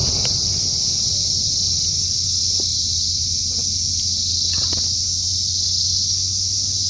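Steady, high-pitched chorus of insects, likely crickets, with a few light clicks and knocks of handling scattered through it.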